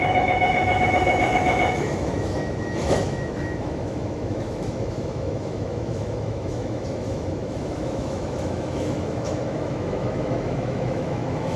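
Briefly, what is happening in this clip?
Interior of an Alstom Metropolis C751C metro train.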